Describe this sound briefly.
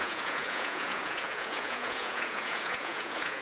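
A large audience applauding in a concert hall.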